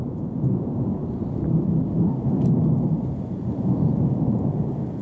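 Thunder rolling in a long, continuous rumble that swells and eases in waves.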